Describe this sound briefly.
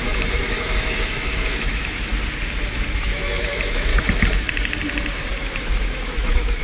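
Electric go-kart's motor whining as it laps.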